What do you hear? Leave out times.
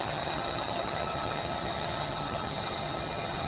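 F-35B Lightning II's F135 jet engine running steadily at low power, a loud rush with a high, steady whine, kept turning while the jet takes on fuel at a hot-pit refuel. Its loudness and tone jump at cuts.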